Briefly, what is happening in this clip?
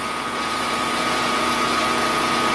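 Milling machine spindle running with a steady whine.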